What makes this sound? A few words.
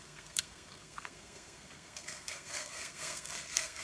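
chewing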